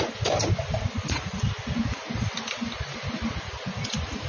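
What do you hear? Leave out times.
Singer 4432 Heavy Duty electric sewing machine running fast with a darning foot, its needle stitching a zigzag free-motion embroidery while the fabric is slid by hand under the foot, with scattered light clicks.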